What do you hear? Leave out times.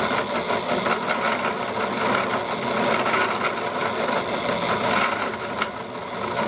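Drill press running with a hole saw.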